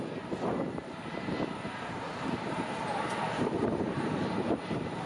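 Airliner engines running at an airport, a steady rushing noise that swells slightly midway.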